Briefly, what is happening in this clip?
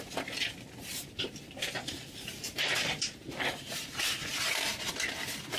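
Freshly sharpened M390-steel chef knife slicing through paper: a series of irregular crisp swishes, a few of them ending in a sharp tick.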